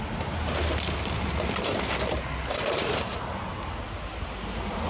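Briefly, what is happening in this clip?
Plastic carrier bags crinkling and plastic toys clattering as they are rummaged through and handled, in a dense run of clicks and rustles. After a short lull comes a steadier rustling noise with a low rumble and scattered knocks.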